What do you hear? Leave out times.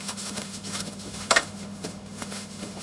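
Gear being handled in the back of a van.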